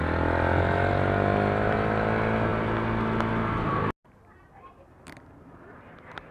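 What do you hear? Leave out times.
Motorcycle engine pulling under acceleration.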